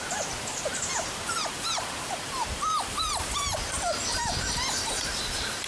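English Shepherd puppy whining: a run of short, high cries, each falling in pitch, coming fastest and loudest about two and a half to three and a half seconds in.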